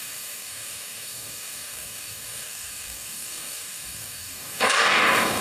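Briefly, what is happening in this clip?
Wildfire four-post car lift being lowered.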